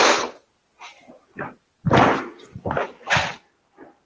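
Karate gi snapping and bare feet moving on the mat as kata techniques are performed: a sharp whip-like snap right at the start, the loudest, then further snaps about two and about three and a half seconds in, with softer rustles between.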